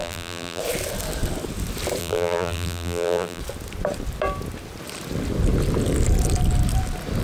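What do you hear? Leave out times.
A wooden spoon scrapes bulgur off a plate into a wide pan of simmering liquid.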